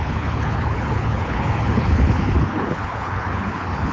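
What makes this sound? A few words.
road traffic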